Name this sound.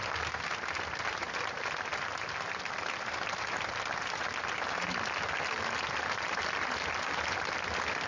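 applause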